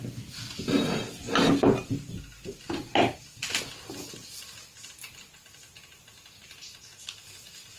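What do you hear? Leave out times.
Metal knocks and clinks of a hinged metal casting mould being handled and cast fishing sinkers being set down on a wooden table.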